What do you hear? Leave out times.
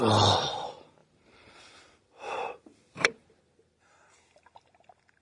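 A man sighing and breathing heavily.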